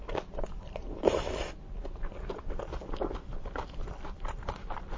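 Close-miked chewing of green onion kimchi: a run of small wet clicks and crunches, about three a second, with one louder hissing rush about a second in.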